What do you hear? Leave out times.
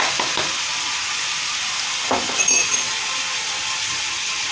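Diced carrot, onion and pepper in olive oil giving a steady sizzle in a frying pan.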